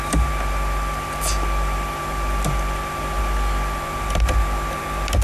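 A few separate computer keyboard key clicks, spaced unevenly, over a steady low electrical hum with a faint thin high tone.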